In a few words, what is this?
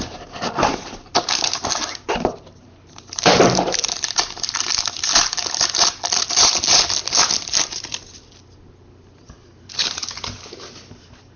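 foil wrapper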